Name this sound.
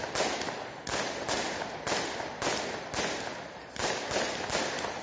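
fireworks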